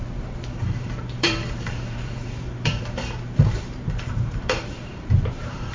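A metal spoon clinking and scraping against a bowl and a stainless steel pot while scooping cheese sauce. There are about five sharp knocks, the loudest about a second in.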